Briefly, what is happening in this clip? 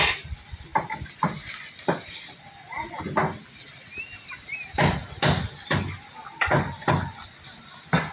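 Irregular sharp knocks of a wooden stick against a kithul palm's flower stalk.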